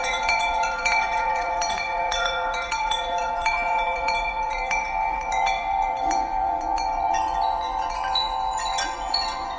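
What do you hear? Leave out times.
Wind chimes ringing over a steady held drone, a soothing ambient background track.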